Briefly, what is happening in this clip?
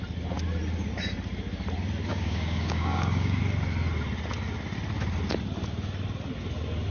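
Footsteps on a dirt path, indistinct background voices and a low rumble on the microphone.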